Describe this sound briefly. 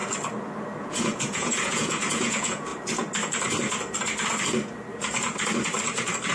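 Typing on a mechanical keyboard.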